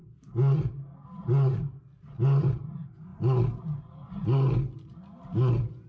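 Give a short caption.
A sleeping lion snoring.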